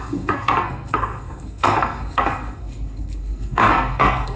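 Gloved hands patting and pressing raw ground-beef meatloaf mixture into a glass baking dish: a string of short, irregular slaps and knocks, the loudest about four seconds in.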